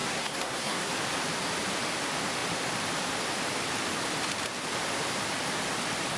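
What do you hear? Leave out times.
Mountain stream rushing, a loud steady hiss of water.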